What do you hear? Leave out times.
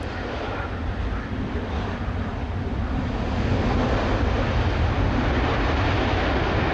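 Boeing 787-9's GEnx-1B jet engines on the landing rollout just after touchdown.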